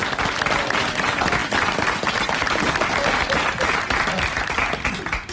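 Audience applauding, many hands clapping at a steady level that dies away near the end.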